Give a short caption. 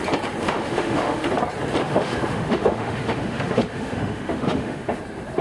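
LNER B1 steam locomotive 61264, running as 61002 Impala, passing close at low speed.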